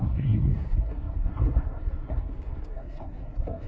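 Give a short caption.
Indistinct voices over a steady hum.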